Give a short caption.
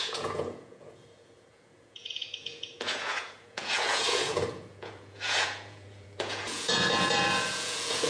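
A few scattered knocks and scrapes.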